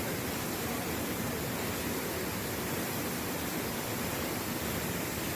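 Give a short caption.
The Rhine Falls: a loud, steady rush of falling water, dense across all pitches.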